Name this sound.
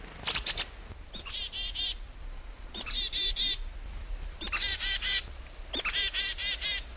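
chickadee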